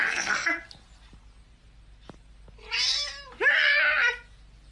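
Domestic cat meowing in drawn-out calls: a short one at the start and a longer one about three seconds in.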